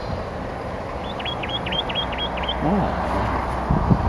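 Western Rock Nuthatch (Sitta neumayer zarudnyi) calling: a quick series of six short, high notes, about four a second, each dropping in pitch.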